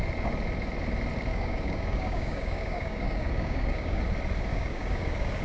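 Steady street noise with a low rumble, as a Sapporo Class 210 streetcar, a nose-suspended-motor tram, pulls away into the distance.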